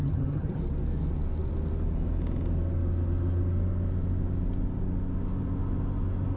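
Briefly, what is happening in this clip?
Car driving, with a steady low rumble of engine and road noise; the engine note rises and falls several times.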